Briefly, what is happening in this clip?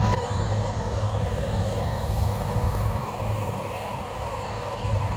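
Bizon Rekord combine harvester at work cutting barley, its diesel engine and threshing machinery running steadily.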